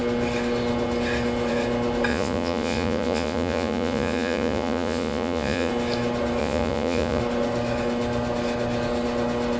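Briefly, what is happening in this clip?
A steady low hum throughout.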